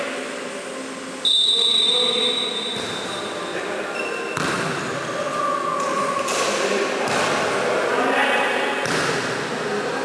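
Indoor volleyball play in a sports hall. About one and a half seconds in, a referee's whistle blows one steady high note. Then the ball is struck several times in a rally, with players' voices around it.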